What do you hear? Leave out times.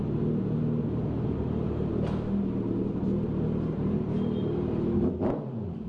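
Kawasaki Z900's inline-four engine running under way through a loud aftermarket exhaust. Its pitch holds steady.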